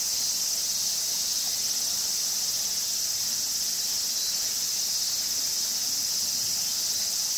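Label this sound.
cicada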